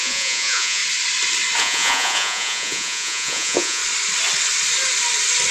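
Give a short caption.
Steady rushing hiss of water.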